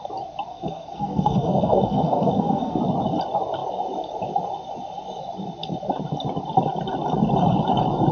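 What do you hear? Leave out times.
Scuba regulator exhaust bubbles gurgling, heard underwater through the camera housing.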